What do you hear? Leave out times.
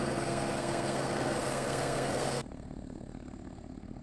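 Helicopter running loud and close, with a steady low hum.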